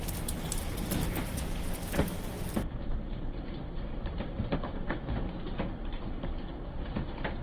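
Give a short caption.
Snowstorm precipitation pattering steadily on surfaces, a dense run of small ticks over a hiss.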